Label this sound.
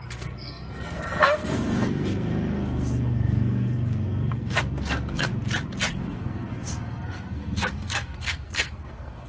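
trowel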